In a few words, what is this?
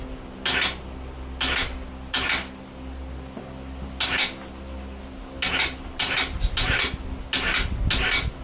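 metal clinking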